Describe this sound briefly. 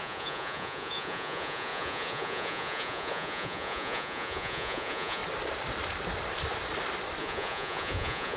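A steady wash of water as a herd of African elephants wades through a shallow river, with a few faint splashes and ticks.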